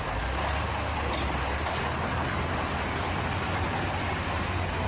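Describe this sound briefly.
Heavy diesel earthmoving machinery running under load. Its low engine note steps up and down several times, with scattered metallic knocks and clanks over a steady mechanical din.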